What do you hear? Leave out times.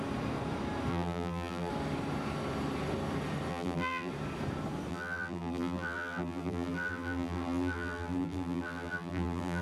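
Komatsu PC800LC hydraulic excavator's diesel engine running under load as it digs, swings and dumps a bucket, its pitch shifting slightly with the work.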